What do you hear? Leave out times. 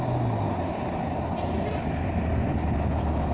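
Wheels of a plastic cruiser skateboard rolling over asphalt, a steady rumbling road noise.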